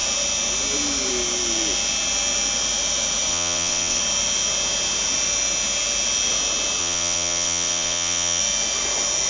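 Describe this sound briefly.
Steady hum and hiss with thin high whining tones throughout.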